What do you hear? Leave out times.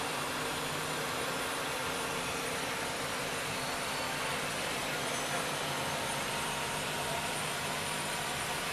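Mil Mi-8 helicopter's turbine engines running, heard from inside the cockpit as a loud, steady roar with a high whine over it.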